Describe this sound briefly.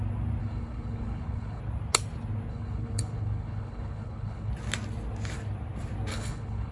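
Bonsai scissors snipping small stems of an emerald green arborvitae.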